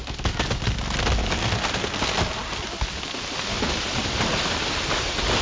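Large buttressed tree coming down: a run of sharp cracks as the trunk snaps and splinters, merging into a long, loud crashing rush of breaking branches and foliage.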